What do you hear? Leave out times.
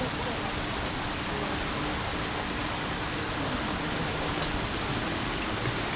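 Steady rush of shallow river water spilling over a low weir in a concrete channel.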